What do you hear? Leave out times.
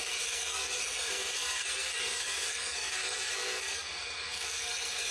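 Wood lathe running while a turning gouge shaves a spinning canary wood handle blank near its copper ferrule: a steady hiss of cutting over the low hum of the lathe motor.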